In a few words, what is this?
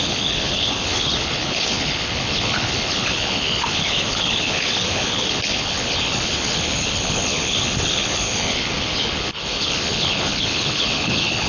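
knocks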